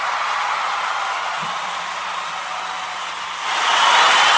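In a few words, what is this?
hiss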